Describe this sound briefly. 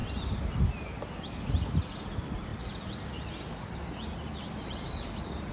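Many small birds chirping, short high calls overlapping throughout, over a steady background noise.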